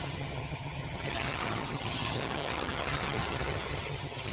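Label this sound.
waves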